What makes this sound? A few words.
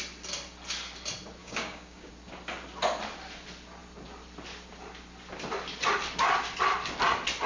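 dog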